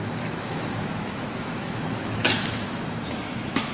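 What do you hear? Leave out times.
Bubble wrap around a boxed figure rustling and crinkling as hands grip and turn it.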